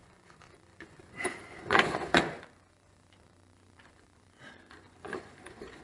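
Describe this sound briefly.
Metal clinks, knocks and scrapes of hands and tools working a backhoe's hydraulic pump and its fittings, in irregular bursts.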